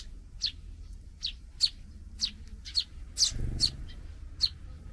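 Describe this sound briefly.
Eurasian tree sparrow fledglings begging for food.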